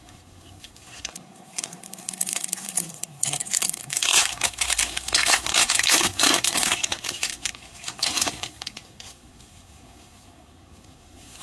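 Foil wrapper of a 1996 Upper Deck trading card pack being torn open and crinkled by hand. A run of crackling tears starts about one and a half seconds in, is loudest in the middle and dies away about three-quarters of the way through.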